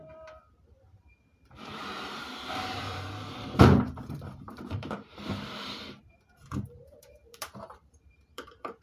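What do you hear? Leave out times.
Screwdriver and handling noise on a wooden speaker cabinet: irregular clicks, knocks and scrapes as the back-panel screws come out and the panel is pulled off.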